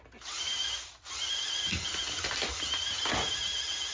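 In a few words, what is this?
robot intake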